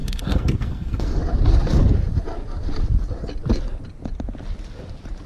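Mountain bike running fast down a rough dirt trail: steady wind buffeting on the camera microphone, tyres rolling over dirt, and frequent sharp rattles and knocks from the bike over bumps.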